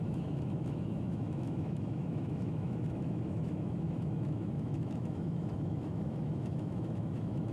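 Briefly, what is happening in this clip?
Steady jet airliner cabin noise, the engines and rushing airflow heard from inside the cabin as a deep, even rumble.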